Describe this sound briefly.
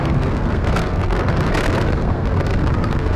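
Motorcycles riding on a rough dirt track: a steady engine rumble under wind noise on the microphone, with a rapid, uneven scatter of clicks and knocks from the corrugated surface.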